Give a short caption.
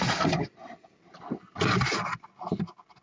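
Cardboard box being handled and slid across a desk: a string of irregular scrapes and rustles.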